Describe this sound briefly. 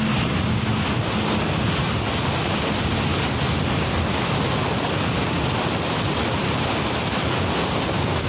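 Steady rush of wind over the microphone with the road noise of a motorcycle riding at highway speed.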